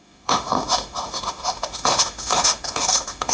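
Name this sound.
spoon stirring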